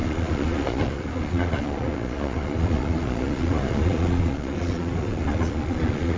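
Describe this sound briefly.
Nose Electric Railway electric train running along the track, heard from inside the front car: a steady rumble of wheels on rail with a few sharp rail-joint clicks.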